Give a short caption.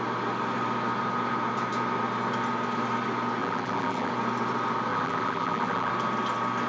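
Metal lathe starting up abruptly and running steadily at low spindle speed (60 RPM) with a steady whine, while a 5/8-inch drill bit is fed into the spinning steel stock, with a few faint ticks.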